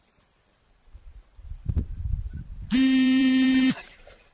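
A loud, steady horn-like buzz on one pitch, lasting about a second, starting about three seconds in, with a low rumble shortly before it.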